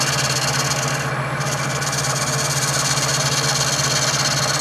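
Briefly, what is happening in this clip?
Woodturning lathe running with a steady motor hum while a turning tool held against its spinning step pulley scrapes down the JB Weld repair, a hissing scrape that starts and stops in several passes.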